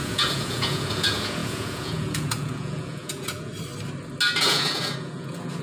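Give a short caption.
Metal spatula scraping and clanking against a steel wok as stir-fried flat rice noodles are tossed and scooped, with a light sizzle. A steady low rumble, from the wok burner, runs underneath.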